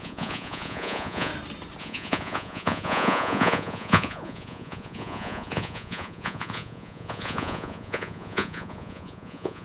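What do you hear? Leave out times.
Irregular rustling and crinkling of plastic packaging and a plastic tarp being handled, with scattered light clicks and knocks.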